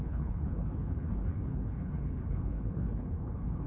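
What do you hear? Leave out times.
Steady road and wind noise from a car travelling at motorway speed: an even, deep rush with no engine note standing out.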